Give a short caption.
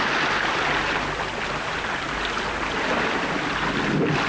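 Wind and rushing water from a sailing ship's bow pushing through choppy water, with wind buffeting the microphone.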